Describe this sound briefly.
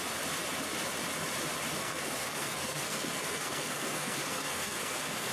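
Small waterfall pouring down a rock cleft and splashing into a pool.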